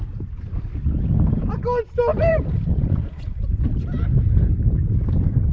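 Wind buffeting the microphone over the sea water around a drifting jet ski, with one brief vocal cry about one and a half seconds in.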